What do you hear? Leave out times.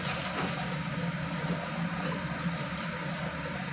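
Steel perforated skimmer stirring fried potatoes through spiced oil in a steel kadai, with sizzling and scattered sharp clinks of the spoon against the pan, over a steady low hum.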